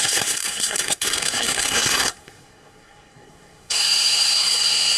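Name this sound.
welder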